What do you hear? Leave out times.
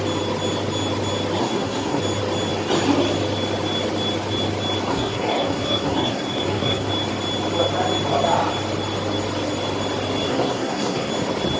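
Steady roar of power-plant machinery heard from inside the control room.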